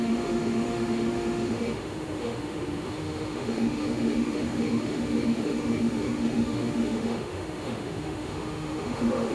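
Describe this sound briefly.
Pocket NC v2-50 desktop five-axis CNC mill thread-milling M3 holes.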